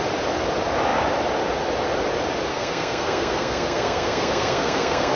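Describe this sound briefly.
Rough sea surf washing against a rocky shore, a steady rushing that swells and eases, with wind.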